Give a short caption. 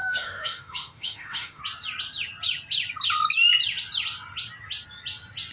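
Birds chirping: a rapid, steady train of small chirps.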